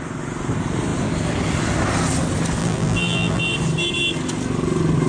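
A vehicle engine running steadily, growing a little louder, with three short high-pitched beeps about two and a half seconds in.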